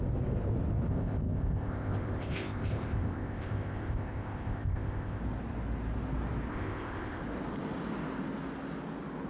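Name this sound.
wind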